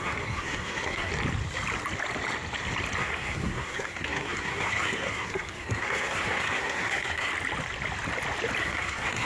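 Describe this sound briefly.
Shallow water sloshing and splashing around a person's legs as he wades steadily through it, a continuous uneven wash of small splashes.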